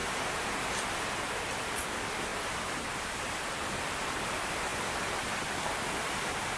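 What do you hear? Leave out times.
A shallow mountain stream rushing over rocks and boulders, a steady wash of noise.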